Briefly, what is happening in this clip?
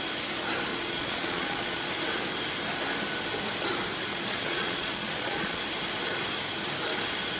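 Steady din of a tin can making line running: machines and conveyors hissing and rattling, with a stream of small clicks and a faint steady whine.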